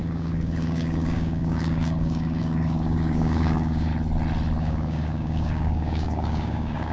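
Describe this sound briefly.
Airplane engine running steadily with a strong low hum, in three separate stretches.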